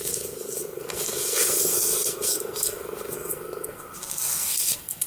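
Sheets of scrapbook paper rustling and sliding as they are handled and pressed flat, in irregular scrapes and rubs, over a faint steady hum that stops near the end.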